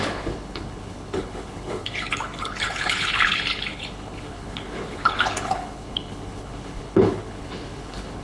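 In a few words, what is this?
pouring milk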